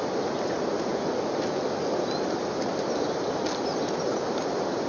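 River water flowing steadily over a shallow pebble bed, a constant rushing hiss with a few faint high ticks in the middle.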